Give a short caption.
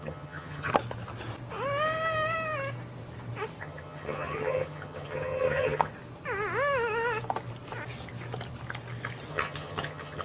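Dog whining during whelping.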